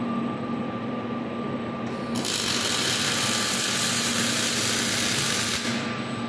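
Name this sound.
welding arc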